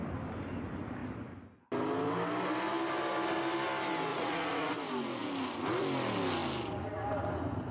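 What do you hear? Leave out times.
Gasser drag cars' engines revving hard at launch and on the run down the drag strip, the pitch climbing and dropping again through the gear changes.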